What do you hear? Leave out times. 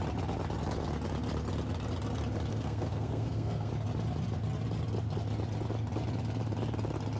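426 Hemi V8 of a 1968 Plymouth Barracuda Super Stock drag car, with twin four-barrel carburettors, running steadily and loud.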